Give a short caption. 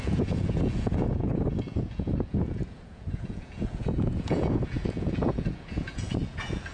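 Freight train rolling past on the rails, its diesel locomotives and cars making a steady low rumble. Heavy, gusting wind buffets the microphone and sets the loudest swells.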